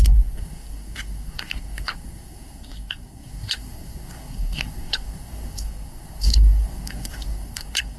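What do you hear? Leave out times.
Metal tweezers clicking and tapping against a small plastic makeup compact as pressed makeup squares are set into its wells: irregular sharp clicks, a few much louder than the rest, over a low steady hum.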